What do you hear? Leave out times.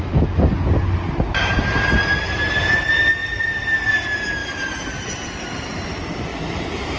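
Jet engines of an Emirates Airbus A380, a steady roar fading as the plane flies away.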